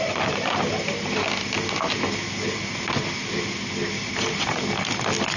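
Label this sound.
dove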